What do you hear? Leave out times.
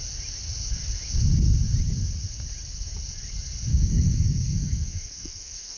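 Cicadas shrilling in a steady, unbroken high-pitched drone, with a few brief low rumbles underneath.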